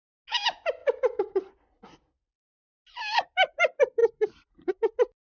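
Hyena giggling, the rapid 'laughing' call: two bouts of quick, pitched yelping notes, about five a second, the pitch dropping through each bout.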